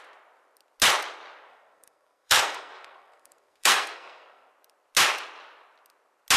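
Llama Martial .38 Special revolver fired six times at a steady pace, a shot about every second and a third, emptying its six-shot cylinder. Each shot is loud and trails off in a fading echo before the next.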